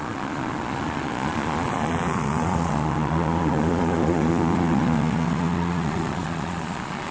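A car passing on the road: engine hum and tyre noise build to a peak about four and a half seconds in, then fade.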